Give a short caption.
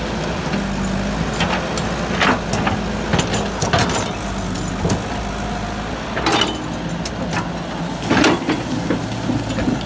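Caterpillar tracked excavator's diesel engine running steadily under working load, with irregular knocks and clanks as the bucket and boom dig into brush and soil.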